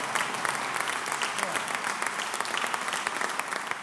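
An audience of many people applauding together, a steady dense clapping that eases off slightly near the end.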